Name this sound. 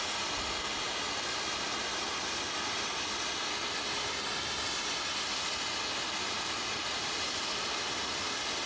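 snow gun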